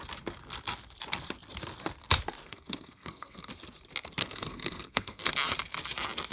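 Plastic packaging crinkling and crackling as it is handled and pulled apart, with scattered irregular clicks and one sharper click about two seconds in.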